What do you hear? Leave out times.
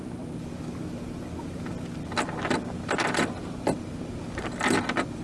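Precision 18 sailboat under sail: a steady rush of wind and water.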